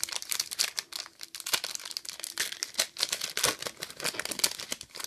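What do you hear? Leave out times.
A Pokémon trading card booster pack's plastic wrapper crinkling and tearing as it is opened by hand.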